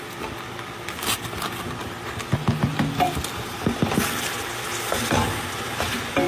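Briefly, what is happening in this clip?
Minced beef sizzling in a hot pot as it is browned, while a wooden spoon breaks it up.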